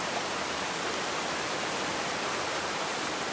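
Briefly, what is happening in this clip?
Running water of a waterfall and a shallow rocky stream: a steady, even rush over stones, with no breaks.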